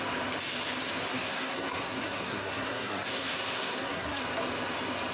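Chicken stock ladled into a hot stainless steel wok of stir-fried carrot and shiitake, the liquid splashing and hissing over a steady simmer. Two louder pours of about a second each, the second about three seconds in.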